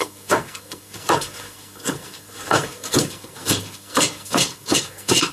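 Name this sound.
chisel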